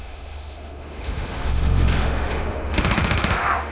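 Rapid automatic fire from an M4-style carbine: a fast, evenly spaced burst of shots starting about three seconds in. Before it, a swelling rush of noise builds over a low steady drone.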